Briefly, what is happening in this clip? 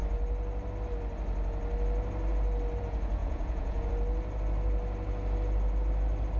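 Mercedes-Benz MB Trac 800 tractor's six-cylinder diesel engine running steadily as it drives along, heard from inside the cab.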